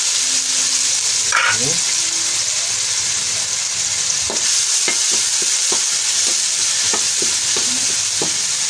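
Chopped garlic sizzling as it fries in a metal wok, with a steady hiss. A spatula stirs it, scraping and tapping against the pan at irregular intervals.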